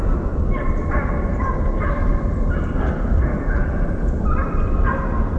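Hunting hounds baying, a string of long drawn-out bawls one after another, the sound of deer dogs running a deer's trail. A steady low rumble sits underneath.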